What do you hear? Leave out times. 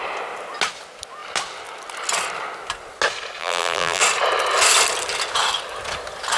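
Shotguns firing at clay targets in an irregular, scattered series of sharp reports, some in quick doubles, heard at a distance.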